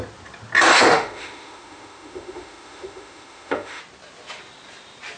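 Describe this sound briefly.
Bench handling sounds: a small plastic spring clamp and a flat board being handled on a wooden workbench.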